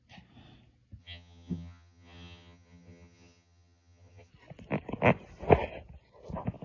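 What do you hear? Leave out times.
Pomeranian growling while holding its rubber treat toy in its mouth, a warning growl of a dog guarding the toy.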